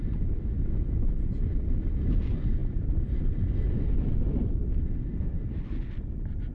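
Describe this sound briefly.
Wind buffeting the microphone of a selfie-stick action camera on a paraglider in flight: a loud, steady low rumble.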